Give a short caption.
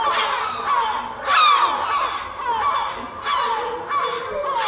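A colony of gulls calling over and over, several birds overlapping.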